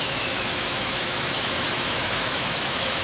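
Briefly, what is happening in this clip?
Heavy rain falling steadily on wet pavement, an even hiss.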